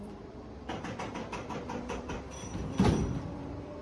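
Token vending machine dispensing a book: a click as the token goes into the coin mechanism, then a mechanism ticking about five times a second for some two seconds, then a heavy thud with a short rattle as the book drops into the delivery tray, followed by a faint steady motor hum.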